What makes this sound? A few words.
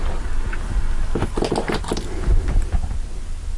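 plastic model parts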